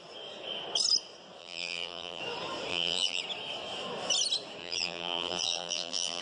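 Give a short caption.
Caged birds chirping and calling.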